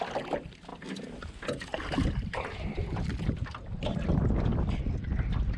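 Wind buffeting the microphone over water and small-boat noises, with scattered knocks and clicks from the hull and gear; the wind rumble grows stronger about three and a half seconds in.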